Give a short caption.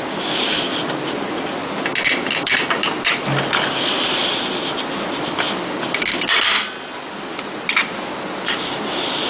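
Hard plastic parts of an early-1960s Remco sawing-a-lady magic toy clicking, tapping and rattling as they are handled, with short scraping rubs of pieces sliding against each other.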